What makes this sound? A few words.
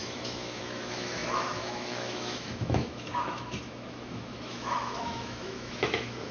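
dog clippers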